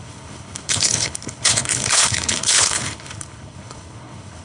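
Crinkling and tearing of a trading-card pack's foil wrapper, in about four short bursts during the first three seconds.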